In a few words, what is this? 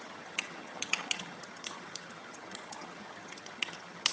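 clicks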